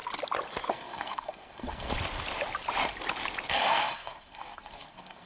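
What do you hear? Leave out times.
A small cutthroat trout being landed in the shallows of a rocky shore: splashing and sloshing in the water with scattered knocks, clatters and rustles of handling.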